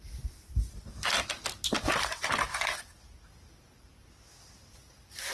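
Paper and card model being handled by hand: a scatter of short rustles and light taps during the first half, with a faint rustle again near the end.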